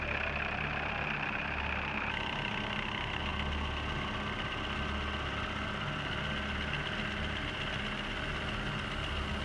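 Steady helicopter engine and rotor drone heard from aboard the aircraft, its low pulsing thrum strongest at the bottom end; the sound shifts abruptly about two seconds in.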